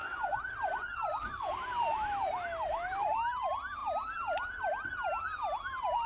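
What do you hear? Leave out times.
Emergency-vehicle siren sounding steadily.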